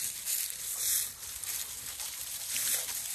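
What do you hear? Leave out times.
Dry fallen leaves rustling as a Labrador puppy scuffles and roots through them, unevenly, with a few louder swells.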